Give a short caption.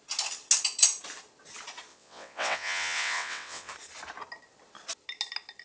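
Dishes, glassware and utensils being handled.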